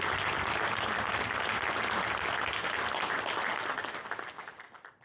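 Large audience applauding, a dense crackle of many hands clapping that fades out near the end.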